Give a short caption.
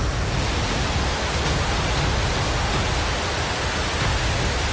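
Chŏllima-1 rocket engines at liftoff: a steady, deep rushing noise of rocket exhaust with a strong low rumble.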